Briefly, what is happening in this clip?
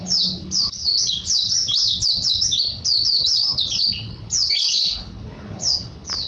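Pleci (white-eye) singing in full voice.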